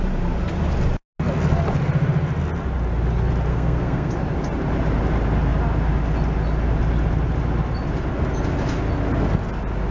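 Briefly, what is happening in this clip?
Interior sound on the upper deck of a Scania N94UD double-decker bus under way: steady diesel engine hum and road noise.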